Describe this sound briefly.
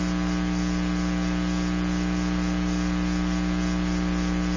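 Steady electrical hum with a stack of fixed tones over hiss, unchanging throughout: the empty soundtrack of a silent archival film transfer.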